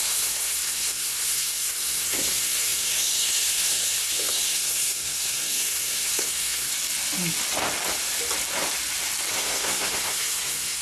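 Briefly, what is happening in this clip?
Seasoned shrimp sizzling in hot oil in a nonstick pan with diced onions and bell peppers as more shrimp are laid in. The steady frying hiss is broken by scattered clicks and taps.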